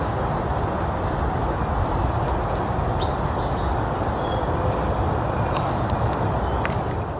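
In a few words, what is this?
bird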